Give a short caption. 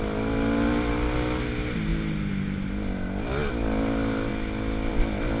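2006 Kawasaki KX250F's single-cylinder four-stroke engine under way on a dirt trail, its pitch rising and falling again and again as the throttle is opened and closed.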